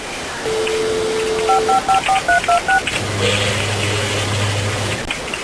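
Telephone dial tone, then a quick run of about eight touch-tone keypresses being dialed, each a short two-note beep. A low steady tone follows for about two seconds.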